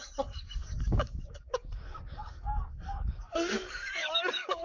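People laughing, with loud, high, honking laughs from about three and a half seconds in. Under the first half runs a low rumble, with a few sharp knocks.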